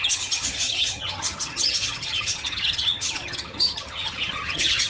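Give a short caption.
A flock of budgerigars chattering, many birds calling at once in a dense, unbroken stream of high chirps and squawks.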